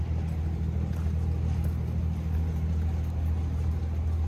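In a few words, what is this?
motorboat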